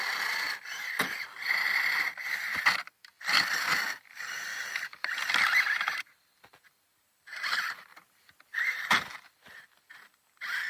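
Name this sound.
RC car motor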